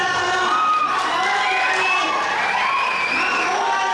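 A woman speaking loudly through a microphone and PA, over the cheering of a crowd in a hall.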